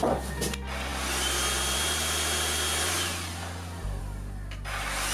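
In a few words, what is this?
vacuum cleaner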